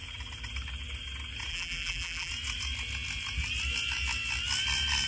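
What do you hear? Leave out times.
Healthco NCL-35SH/H dental engine's micromotor handpiece running with a steady high whine.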